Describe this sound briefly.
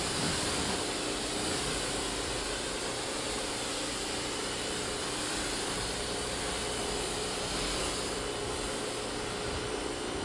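Pressure washer running and spraying water onto a car.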